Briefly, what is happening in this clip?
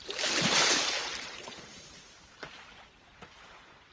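Surf washing onto a sandy beach.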